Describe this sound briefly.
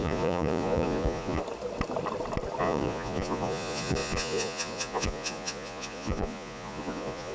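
Underwater sound picked up through a camera's housing.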